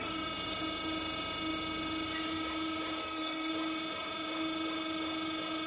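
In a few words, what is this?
bending machine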